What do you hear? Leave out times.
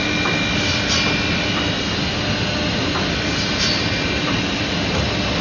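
Automatic multi-spindle wood drilling and square-notch cutting machine running: a steady machine noise with a high whine, broken by a few short bursts of hiss and faint clicks as its pneumatic clamps and drill heads cycle.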